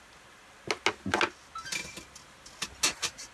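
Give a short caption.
Handling noise: scattered clicks, knocks and rustles.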